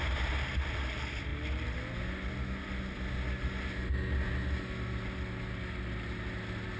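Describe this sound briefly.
Snowmobile engine running under way, its pitch rising and falling with the throttle, with wind buffeting the microphone.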